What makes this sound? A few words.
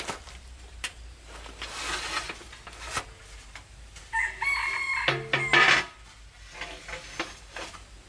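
rooster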